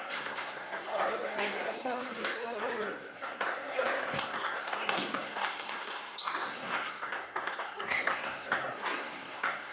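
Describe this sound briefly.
Table tennis ball clicking off rubber paddles and bouncing on the table, hit after hit in quick back-and-forth rallies.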